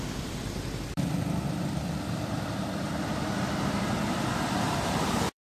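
Road traffic and engine noise heard from a moving motorcycle, with a louder low engine rumble after a cut about a second in. The sound cuts off abruptly near the end.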